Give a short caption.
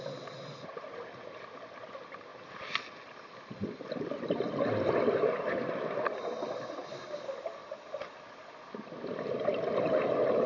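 Scuba diver breathing through a regulator underwater. Long surges of exhaled bubbles gurgle several times, and between them comes the short hiss of the regulator on each inhale.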